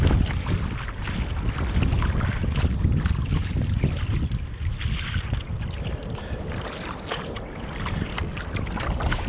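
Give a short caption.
Water rushing and splashing along the bow of a Fenn Bluefin-S surfski under way on choppy water, mixed with wind noise on the microphone that swells and eases.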